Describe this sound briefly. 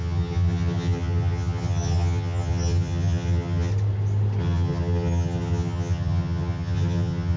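Ruby-throated hummingbirds hovering at a feeder: a low buzzing wing hum that swells and fades as they come and go, with short high squeaky chip calls, over a light patter of rain.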